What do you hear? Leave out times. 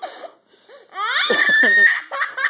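A man laughing hard in helpless bursts while being tickled by a toddler.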